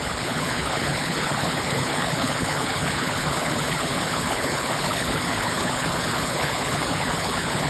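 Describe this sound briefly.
Small waterfall: creek water spilling over a mossy rock ledge and splashing into the shallow pool below, a continuous, even rush of falling water.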